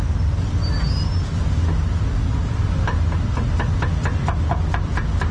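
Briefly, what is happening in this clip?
Cleaver chopping roast duck on a thick wooden chopping block: scattered sharp knocks.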